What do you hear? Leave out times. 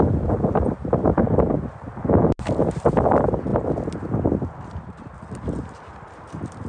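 Footsteps hurrying along a dirt and gravel trail, a rhythmic crunching that comes in louder bursts with quieter stretches between and breaks off abruptly several times.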